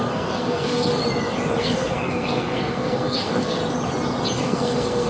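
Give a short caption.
Small birds chirping over and over, with a faint steady buzz underneath.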